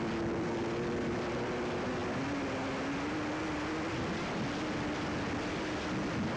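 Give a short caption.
Suzuki RM125 two-stroke dirt bike engine running under way.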